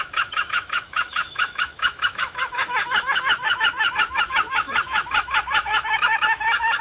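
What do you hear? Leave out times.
Green junglefowl calls used as a hunting lure: a fast, unbroken run of clucking calls.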